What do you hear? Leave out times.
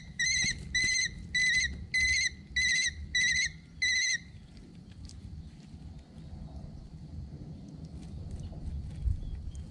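Kestrel chicks begging as an adult lands in the nest box with a flutter of wings.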